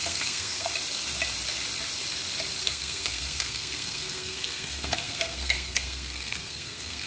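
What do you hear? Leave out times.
Wet blended spice paste sizzling in hot oil in a wok.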